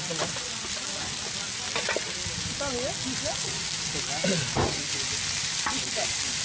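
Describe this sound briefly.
Masala-coated whole fish frying in oil on a large flat griddle: a steady sizzling hiss, with a few sharp metal taps as the cook works oil over them with a spoon and brush.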